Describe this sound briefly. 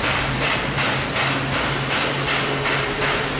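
SY-class 2-8-2 steam locomotive hauling a freight train, its exhaust beating in an even, rapid rhythm, with steam hissing.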